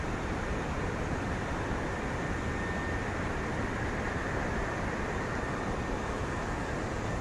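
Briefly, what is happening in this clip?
Steady rushing of the Iguazu Falls waterfall, a dense even wash of falling water.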